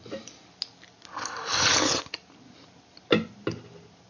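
An airy slurp of hot tea drawn in through the mouth, lasting about a second, followed by two light clicks.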